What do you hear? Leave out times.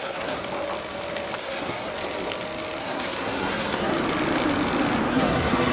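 Construction-site machinery running, a concrete mixer among it, with a faint steady whine.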